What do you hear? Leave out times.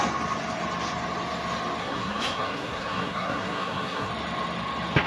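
A 500-bar high-pressure jet machine running steadily, with a few sharp knocks.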